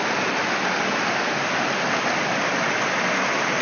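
Shallow creek water running over rocks and low rock ledges: a steady, even rush of rippling water.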